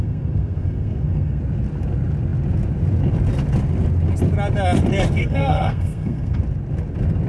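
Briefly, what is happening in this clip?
Car driving on an unpaved dirt road, heard from inside the cabin: a steady low rumble of engine and tyres, with scattered knocks and rattles from bumps in the road.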